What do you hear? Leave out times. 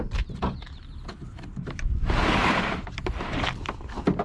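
Clunks, knocks and scraping as a pickup truck's tailgate is let down and its folding tonneau cover is handled.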